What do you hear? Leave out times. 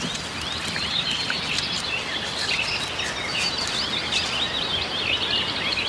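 Many small songbirds chirping and singing at once in a forest, over a steady low hiss.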